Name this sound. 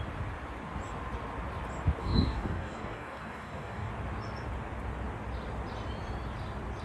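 bee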